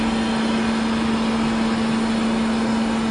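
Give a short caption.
Steady hum of a hydraulic ground cart supplying 3000 PSI at very low flow while an Airbus A320's nose landing gear extends slowly to bleed the new actuator.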